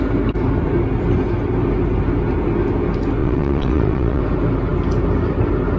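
Steady low rumble of a running motor, even in level throughout, with a few faint ticks.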